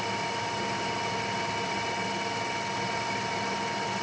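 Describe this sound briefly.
Milling machine spindle driving a gold-coated end mill through a keyway in a round bar: a steady machine whine with a strong high tone over the cutting noise.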